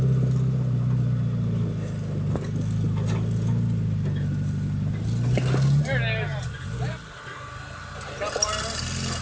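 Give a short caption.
Off-road 4x4 engines running at low revs, the pitch stepping up and down as the vehicles crawl over boulders, with a few indistinct shouts.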